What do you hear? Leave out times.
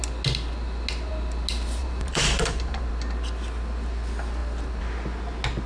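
Small die-cast model truck parts clicking and tapping as they are fitted together by hand: scattered sharp clicks.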